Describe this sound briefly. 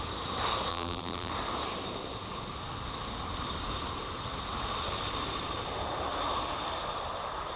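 Jet engines of a three-engine FedEx wide-body freighter at high thrust on its takeoff roll.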